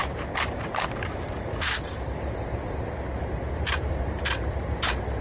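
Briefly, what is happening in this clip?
Rifle drill.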